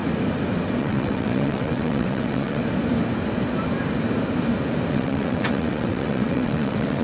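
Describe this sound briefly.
Steady cabin noise of an Airbus A380-861 climbing out: the low rumble of its Engine Alliance GP7200 turbofans and the rushing airflow, heard from a window seat over the wing.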